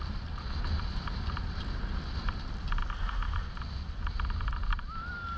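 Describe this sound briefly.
Wind rushing over the microphone of a skier's camera during a downhill run, with the steady hiss and scrape of skis sliding on groomed snow.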